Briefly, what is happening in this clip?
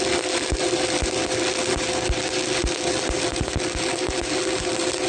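Stick (SMAW) welding arc crackling and sizzling steadily with frequent sharp pops, as a 1/8-inch 7018 electrode lays the final cap pass uphill on a vertical (3G) plate at about 110 amps, electrode positive. A steady hum runs underneath.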